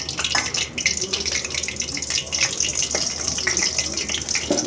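Brinjal pieces sizzling as they fry in hot mustard oil in a steel kadai: a steady hiss with many small crackles and pops.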